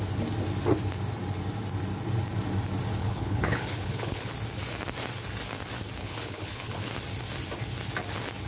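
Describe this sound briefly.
Celery strips, garlic and tofu sizzling in hot oil in a wok while a wooden spatula stirs and scrapes them, with a few sharp taps of the spatula against the pan.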